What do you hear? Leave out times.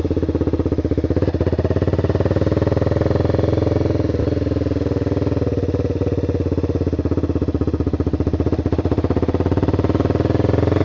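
Motorcycle engine heard from an onboard camera, with wind rush on the microphone.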